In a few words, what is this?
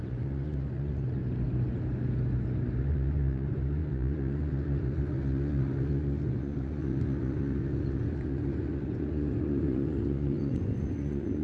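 boat engine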